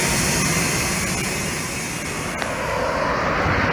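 A large sightseeing coach's diesel engine running at low speed, a steady low rumble with road and air noise, easing off a little about halfway and growing again near the end.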